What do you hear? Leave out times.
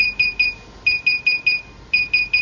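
DJI Inspire 1 remote controller beeping without pause while its firmware installs.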